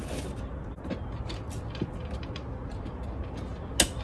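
Small metal clicks and rattles as a license plate is fitted onto a STO N SHO quick-release front plate bracket, with one sharp click about four seconds in as it locks into place.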